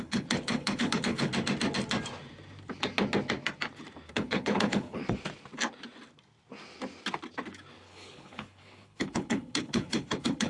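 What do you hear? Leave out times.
Hammer rapidly striking the rusted, seized pin of a Toyota 4Runner's rear parking-brake bell crank, metal on metal, in quick runs of many blows with short pauses between them, knocking the pin loose.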